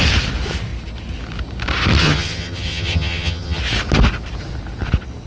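Pillows and bedding rustling and scraping as a cat pushes through the gap between the headboard and mattress, in two bouts. A sharp tap comes about four seconds in and a fainter one about a second later.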